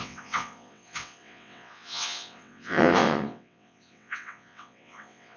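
Handling noise of objects on a wooden table: a few light clicks and knocks, with a louder scrape-like noise lasting under a second about two and a half seconds in.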